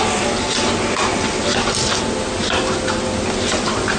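Tarot cards being handled: faint, light clicks and taps at irregular intervals, with near silence between them.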